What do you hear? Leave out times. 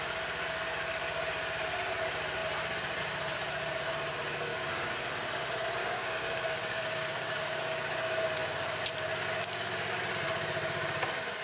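A 2005 Honda Helix 250 scooter's single-cylinder four-stroke engine idling steadily.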